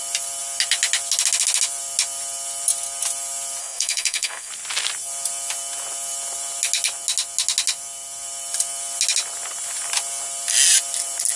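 Short runs of rapid clicking, a few times, with a couple of brief scrapes, from tool work on the barn's wooden roof framing overhead.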